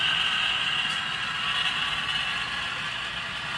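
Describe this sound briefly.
Model diesel locomotive's electric motor and gears whining as it runs past, with the wheels of the double-stack container cars clattering along the track.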